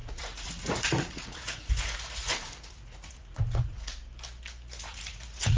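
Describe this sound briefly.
Foil trading-card pack wrappers crinkling and tearing as hockey card packs are opened, with cards riffled and handled in rapid rustling clicks. A few dull knocks of card stacks against the table.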